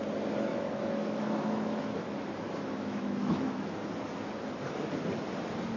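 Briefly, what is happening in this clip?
Rough surf and wind noise as waves break in a choppy inlet, with a boat's engine droning faintly at times under the water noise.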